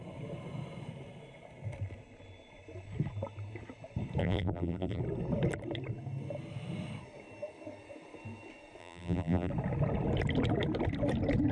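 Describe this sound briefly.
Scuba diver breathing through a regulator underwater: about five long, bubbling bursts of exhaled air, with quieter stretches between them.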